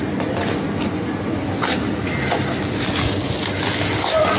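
Cardboard box and plastic packaging being handled and opened, with a few light clicks and rustles. Near the end a rooster starts crowing.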